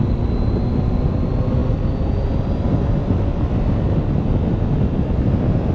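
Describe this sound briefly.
Wind buffeting the microphone at riding speed, a steady low roar, over the 2013 Triumph Tiger 800's three-cylinder engine, whose faint note drifts slowly up and down in pitch.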